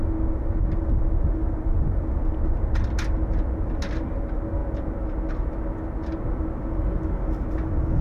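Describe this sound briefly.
Distant jet airliner engines running steadily at low power: a low rumble with a steady hum, and a few brief ticks.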